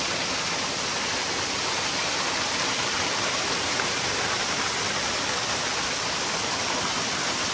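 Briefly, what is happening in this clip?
Waterfall and the cascades of its stream rushing steadily over boulders, a constant even roar of water.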